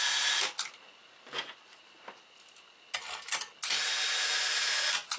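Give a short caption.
Small electric screwdriver driving screws into a lock's metal case.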